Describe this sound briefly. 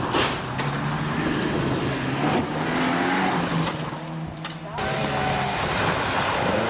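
Rally cars driven flat out on a stage, their engines revving hard. The engine note repeatedly climbs and drops as gears are changed. The sound cuts abruptly between several passing cars.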